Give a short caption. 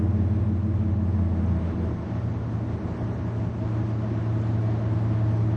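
A 2000 GMC Sonoma's 4.3 L Vortec V6 is cranked and fires through a Flowmaster Super 40 exhaust (single 3-inch inlet, dual 2.5-inch outlets). A single click comes first.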